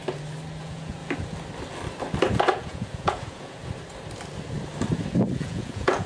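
Scattered plastic knocks and clicks as a Bosch EasyAquatak 110 pressure washer's plastic housing, its wrapped hose and its power cord are handled and turned on a tile floor. There are clusters of knocks about two and a half seconds in and again near the end.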